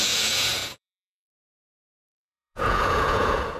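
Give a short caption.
Paced breathing for a crunch.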